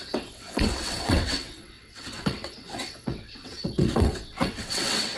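Packaging being handled during an unboxing: knocks, taps and rustles of the box and its inserts. There is a sharp knock about a second in and a cluster of knocks about four seconds in.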